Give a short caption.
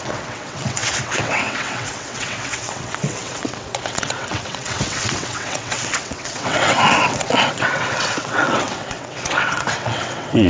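Scattered handling noises as hands work structural wire through pine branches: sharp little clicks, brief scrapes and rustles of needles, irregularly spaced.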